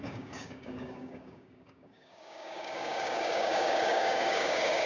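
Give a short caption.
O-gauge model train running on three-rail track, with the steady sound of its wheels and several horn blasts from its onboard sound system.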